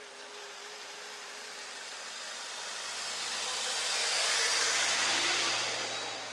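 A car driving past: its tyre and engine noise rises to its loudest about four and a half seconds in, then fades as it moves away.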